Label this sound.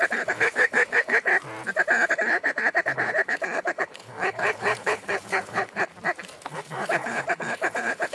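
duck calls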